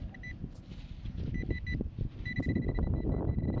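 Handheld pinpointer (Garrett Pro-Pointer) beeping in a steady high tone: a couple of short beeps, then three more, then one continuous tone for the last second and a half as it closes on the target in the soil. Crunching and rustling of clods being broken up by hand underneath.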